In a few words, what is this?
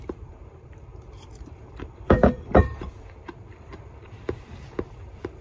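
tableware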